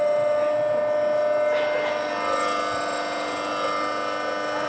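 Induction motor fed by a PWM variable-frequency drive (inverter), whining with several steady tones. About two seconds in the note changes as more tones come in: the inverter shifting its pulse pattern, dropping pulses as the drive speeds the motor up.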